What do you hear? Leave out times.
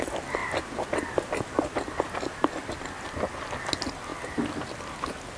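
Close-miked chewing and biting of a hand-held omelette and rice, with many small wet mouth clicks and smacks.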